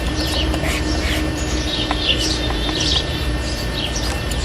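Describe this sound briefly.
Small birds chirping: many short, quick chirps scattered throughout, over a steady low background hum.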